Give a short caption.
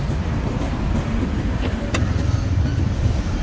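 Steady low rumble of street traffic.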